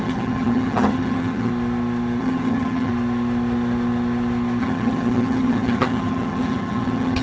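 Steady electrical hum, a low buzz with several overtones, with a few faint clicks and knocks.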